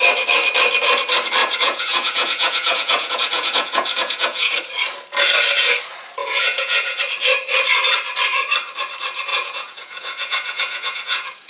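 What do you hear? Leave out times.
Stainless steel scraper rasping over the bottom of a cast iron frying pan, lifting heavy stuck-on char.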